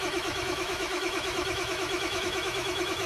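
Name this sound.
diesel engine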